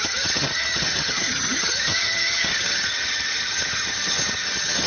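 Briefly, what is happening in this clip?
Hose-powered crack-cleaning saw running its blade through a concrete slab: a continuous high whine over a strong hiss, wavering in pitch as the blade takes load.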